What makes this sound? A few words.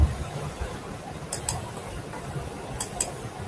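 mouse click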